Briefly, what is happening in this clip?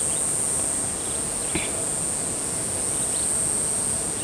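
Insects droning in one steady, continuous high-pitched buzz.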